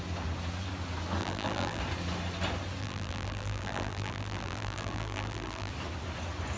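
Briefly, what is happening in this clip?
Komatsu PC450 hydraulic excavator working rock: its diesel engine drones steadily under load.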